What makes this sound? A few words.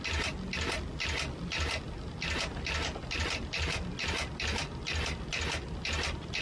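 sewing machine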